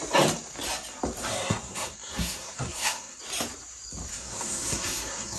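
Soft footsteps and scuffs on gritty concrete, a handful spaced unevenly over the first few seconds, then a faint steady background hiss.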